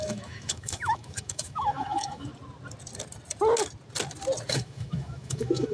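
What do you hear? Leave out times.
Grey francolins giving soft, short clucking calls and little pitch glides while foraging.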